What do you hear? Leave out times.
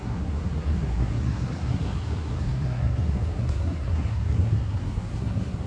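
Street traffic, with a motor vehicle's engine running close by as a steady low rumble.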